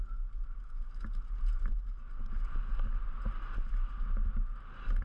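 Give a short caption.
Downhill mountain bike descending a rough trail, heard from a helmet camera: low wind rumble on the microphone, the bike rattling, with frequent sharp knocks over bumps and a steady high whir.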